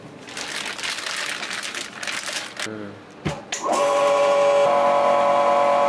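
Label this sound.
vacuum sealer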